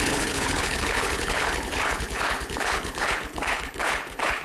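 Game-show prize wheel spinning, its pointer clacking against the rim pegs in a run of ticks that slows steadily as the wheel winds down, to about two ticks a second near the end.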